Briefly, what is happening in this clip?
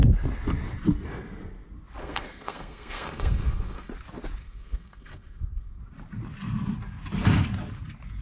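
A Mirror dinghy's gaff mainsail being hoisted by hand: irregular rustling and scraping of sail cloth and rope.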